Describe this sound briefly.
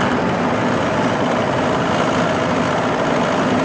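Milling cutter machining a Grade 5 titanium bar.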